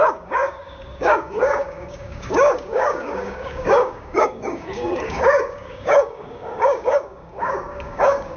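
Dog barking repeatedly from behind a chain-link kennel fence, short sharp barks coming about every half second to a second.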